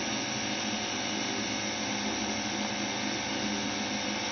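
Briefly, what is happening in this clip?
Cordless battery-powered pressure washer gun running steadily, its pump motor spraying a jet of water into a plastic bucket of water, kept on continuously as a battery runtime test.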